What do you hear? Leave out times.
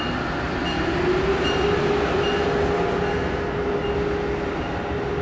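Amtrak Acela Express high-speed electric trainset rolling past at close range.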